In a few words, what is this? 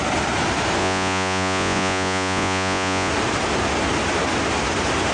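waterfall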